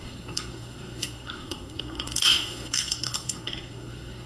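Close-miked eating sounds of crab-leg meat being picked from the shell and chewed: scattered small clicks and mouth noises, with one much louder sharp click about two and a half seconds in and a quick run of small clicks just after.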